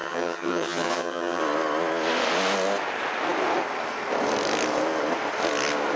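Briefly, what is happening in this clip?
Dirt bike engine heard on board while riding a motocross track, its revs rising and falling again and again with throttle and gear changes. Several short, loud noise bursts cut in along the way.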